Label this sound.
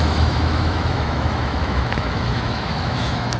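wind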